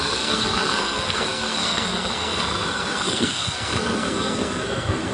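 Steady distant engine drone, even throughout.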